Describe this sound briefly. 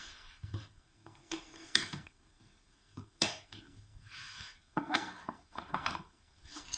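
Irregular hard plastic clicks and knocks, with rustling between them, as the plastic hose cuff is handled and pushed into the inlet of a Toshiba VC-222 canister vacuum cleaner. The motor is off.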